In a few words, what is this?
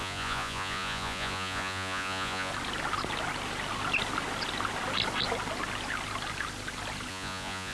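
river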